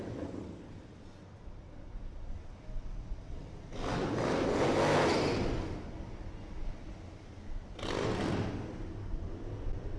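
Two cruiser motorcycles riding past close by, their engines swelling to a loud peak about four and a half seconds in and then fading. A shorter rush of noise follows near the end, over a low steady rumble of street traffic.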